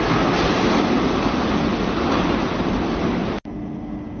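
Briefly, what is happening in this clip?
Electric metro train accelerating away from a station.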